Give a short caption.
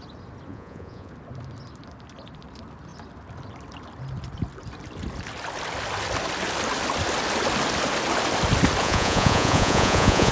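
Flood water washing around a small electric van as it wades through, with no engine note.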